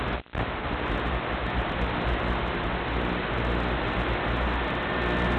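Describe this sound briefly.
Steady loud hiss of static from an analog FPV video link's audio channel, broken by a few short dropouts.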